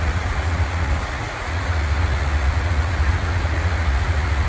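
Fast mountain creek rushing over rocks: a steady hiss of running water, with a low steady hum underneath.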